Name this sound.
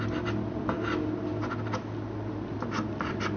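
pastel stick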